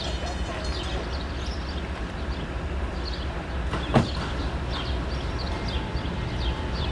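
A steady low rumble, with a bird chirping over it in short, repeated notes that fall in pitch. There is one brief knock about four seconds in.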